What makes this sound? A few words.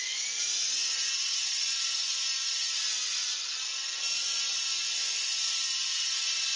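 RC helicopter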